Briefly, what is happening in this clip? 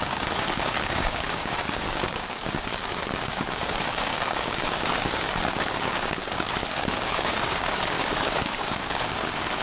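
Steady rain falling on the fabric of a tent, heard from inside: a dense, continuous noise of many drops.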